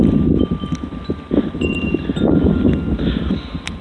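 Footsteps crunching through deep snow, a few irregular steps each second, with a few faint, thin ringing tones.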